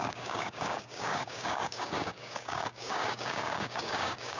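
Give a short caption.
Rough grinding surface of a homemade hand tool scraped rapidly back and forth against a surface, a dense run of scraping strokes broken by a few short pauses. A low steady hum lies underneath.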